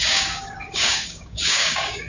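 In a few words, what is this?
pencil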